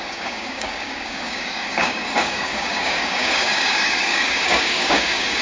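SNCF Z 7300 electric multiple unit rolling past, its wheels clacking over rail joints in pairs, with a steady running rumble that grows louder a few seconds in.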